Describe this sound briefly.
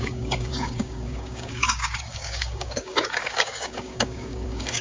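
Oil-soaked Barnett clutch friction plates and steels being stacked by hand onto a motorcycle clutch hub: scattered light metallic clinks and clicks, with a plastic bag crinkling as plates are pulled from their oil bath.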